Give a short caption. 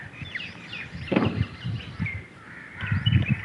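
Birds calling outdoors, harsh calls repeating again and again throughout, with occasional low thumps.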